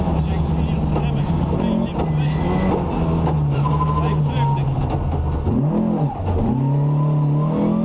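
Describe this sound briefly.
Rally car engine heard from inside the cabin, driven hard on a stage. The revs climb repeatedly and drop back at each gear change.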